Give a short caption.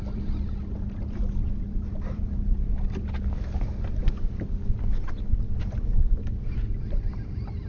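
Choppy water lapping and slapping against a bass boat's hull, with scattered small knocks and a steady low electric hum under a low wind rumble.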